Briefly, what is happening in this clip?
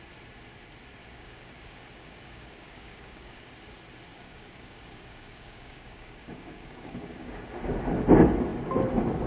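Steady rain falling throughout.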